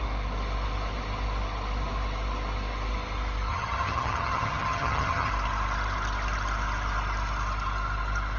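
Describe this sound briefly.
Steady low hum of an aquarium air pump, with the bubbling of an air-driven sponge filter.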